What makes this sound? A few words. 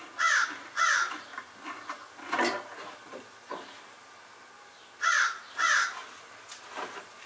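bird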